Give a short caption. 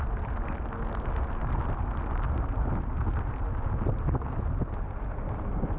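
Steady wind buffeting on the microphone of a moving bicycle, with the hiss of tyres on a wet road while riding in the rain.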